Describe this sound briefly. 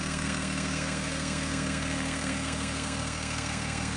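John Deere 1025R compact tractor's three-cylinder diesel engine idling steadily.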